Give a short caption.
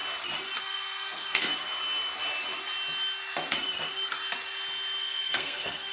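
Hilti SD 5000 cordless collated drywall screwdriver with the SD-M2 magazine, its motor running steadily with a high whine.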